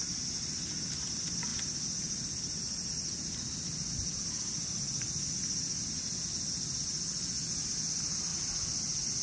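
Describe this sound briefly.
A steady chorus of insects, one unbroken high-pitched shrill, over a steady low rumble.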